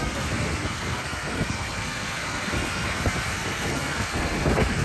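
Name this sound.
rain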